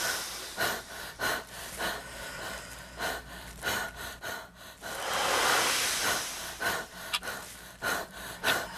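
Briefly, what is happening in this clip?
A man breathing hard into a large plastic bag.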